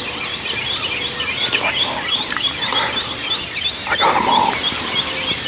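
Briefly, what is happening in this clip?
Outdoor ambience: a steady chorus of rapid high chirps over a thin, steady high whine, with a few short, lower calls from wild turkeys.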